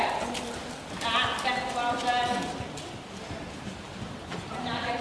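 A pony's hooves clip-clopping in irregular knocks, with people talking indistinctly in the background.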